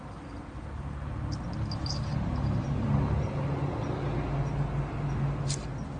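Domestic cat making low, drawn-out murmuring "unya unya" sounds that swell in the middle and fade near the end, with one sharp click about five and a half seconds in.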